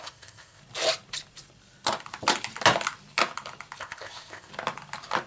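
Cloth rubbed over an inked rubber stamp to clean it: a run of irregular scrubbing and rustling strokes, with a couple of sharper knocks about one and a half and two and a half seconds in.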